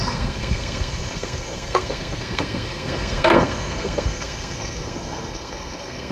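Steady rush of water and wind past a sailing yacht's hull under sail, with no engine running. A few sharp knocks sound on the deck and fittings as a crew member moves aft to the cockpit winch; the loudest is about three seconds in.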